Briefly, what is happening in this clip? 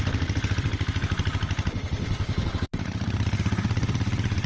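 Royal Enfield motorcycle engine running steadily under way on a gravel road, a continuous low pulsing note.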